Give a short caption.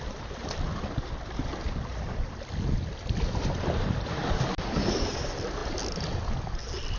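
Wind buffeting the microphone in gusts over the wash of sea waves.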